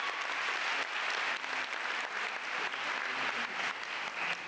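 Theatre audience applauding, a dense steady clapping that slowly dies down.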